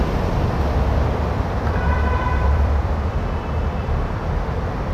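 Busy road traffic: vehicle engines rumbling as a truck and other vehicles pass close by, with a vehicle horn honking once, briefly, about two seconds in.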